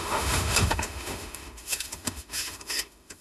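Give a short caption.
Hard black ribbed discs handled by hand on bedding: sharp clicks and knocks as they are lifted apart and set back down, with rubbing and scraping between them.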